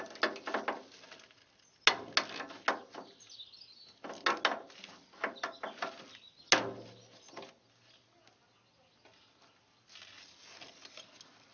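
A spanner working a rusted, partly rounded-off bolt on the clamp of a Countax grass collector's brush driveshaft: several spells of rapid metallic clicking and scraping, with one sharp knock about six and a half seconds in. The spanner fits poorly, and the bolt head is chewed.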